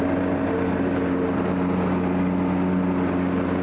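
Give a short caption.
Riding lawn mower's engine running steadily while cutting grass, a constant even drone.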